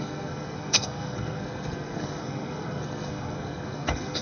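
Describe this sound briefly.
Steady background hum and hiss.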